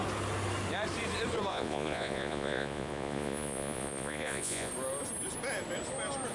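A city transit bus passing on the street, its engine running and its brakes giving a high squeal about halfway through, under people's voices.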